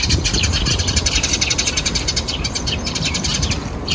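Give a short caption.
A cat chewing and nibbling at its own claws.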